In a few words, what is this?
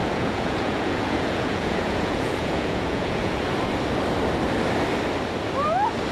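surf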